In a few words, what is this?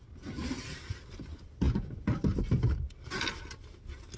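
water pump, case handling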